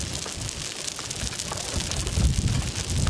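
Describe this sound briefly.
Steady hiss of rain falling, with uneven gusts of wind rumbling against the microphone.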